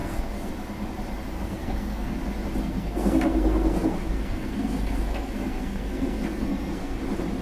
grafing station, inside arriving train
recorded june 6, 2008. - project: "hasenbrot - a private sound diary"
Grafing, Germany